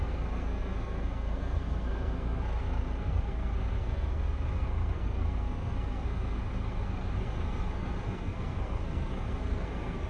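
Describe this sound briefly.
Road and traffic noise from a car driving through city streets.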